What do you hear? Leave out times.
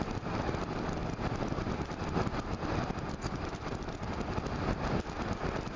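Yamaha Majesty maxi scooter cruising at steady speed: a steady mix of wind, tyre and engine noise with no marked changes.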